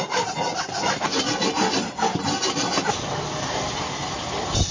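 Irregular rasping and scraping of metal on a large cast aluminium pan. About two and a half seconds in it gives way to a steadier whir as the pan turns on a lathe.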